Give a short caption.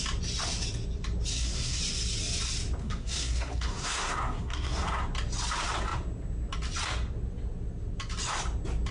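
A small plastic VEX IQ competition robot being driven across its field, its parts knocking, clicking and scraping against the plastic risers in short irregular bursts.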